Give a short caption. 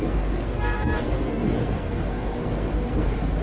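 Passenger train running in heavy monsoon rain, heard from the coach doorway: a steady rushing of rain and wind over a low rumble, with a few sharp clicks.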